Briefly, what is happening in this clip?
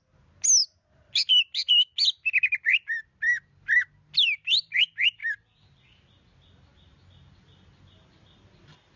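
Cucak ijo (green leafbird) singing.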